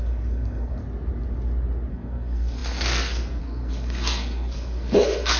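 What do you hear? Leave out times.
A steady low hum.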